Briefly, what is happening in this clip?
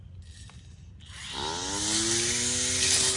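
Battery-powered weed eater fitted with a cutting blade.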